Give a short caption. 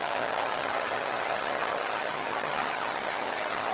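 Vacuum cleaner running steadily: an even rush of air with a steady motor hum.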